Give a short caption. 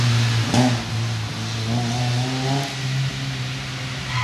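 Fiat Cinquecento rally car's engine revving hard, its pitch rising and falling over and over as the driver accelerates and lifts between tight turns.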